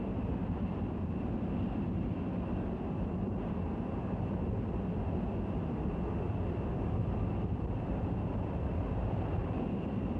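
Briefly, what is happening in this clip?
Steady loud cabin noise inside a KC-135 jet in flight, engine and airflow noise with a thin steady high whine.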